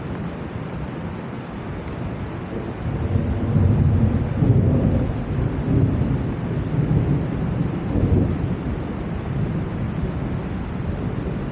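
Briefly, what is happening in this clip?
Heavy rain pouring steadily.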